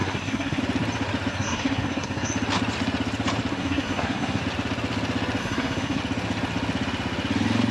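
Small dual-sport motorcycle's single engine running steadily at low trail speed, its note changing and getting a little louder about seven and a half seconds in. Two light sharp ticks are heard around two and a half and three and a half seconds in.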